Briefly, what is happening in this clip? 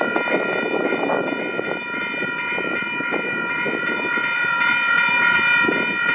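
Union Pacific EMD diesel locomotive's multi-chime air horn sounded in one long, unbroken blast as the train approaches.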